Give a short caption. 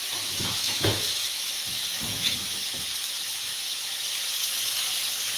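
Ground meat sizzling steadily in hot oil in a wok.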